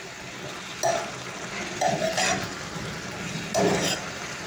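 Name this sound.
stirring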